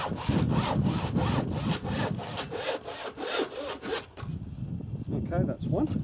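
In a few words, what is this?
handsaw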